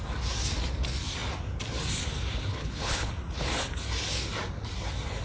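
Gloved hand rubbing fishing groundbait earth across a wire-mesh sieve of about 3–4 mm, pushing the soil through and breaking up the lumps. Each stroke gives a scratchy rasp of grit on the mesh, repeating roughly every half second to second.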